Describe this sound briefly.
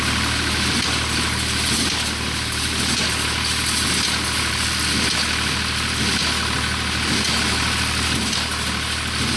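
Tractor engine running steadily while pulling a Case 230 small square baler through hay.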